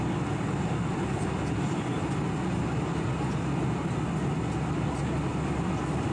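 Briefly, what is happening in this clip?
Steady in-flight cabin noise of a Boeing 747-400, a constant low rumble of engines and airflow heard through the cabin.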